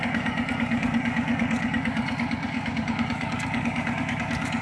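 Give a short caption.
Two-wheel walking tractor's single-cylinder diesel engine running steadily, with a fast, even chugging beat.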